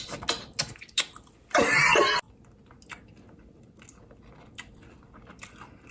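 A person eating a frosted cookie, with wet lip-smacks and mouth clicks in quick succession as she licks her fingers and chews. About one and a half seconds in comes a short, loud, breathy sound from her, then quieter, sparse chewing.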